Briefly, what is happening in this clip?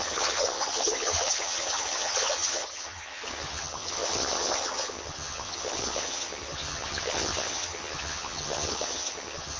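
Shallow mountain stream rushing over rocks, a steady wash of water. Occasional low bumps come through on the microphone.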